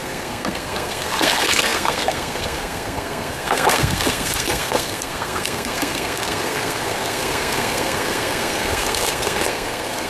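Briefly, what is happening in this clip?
Water trickling and splashing as a mesh net trap is lifted out of shallow muddy water and its contents shaken into a plastic bucket, with irregular splashes and scattered clicks and rustles.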